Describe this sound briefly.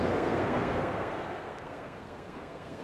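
Surf breaking and washing up a shingle beach.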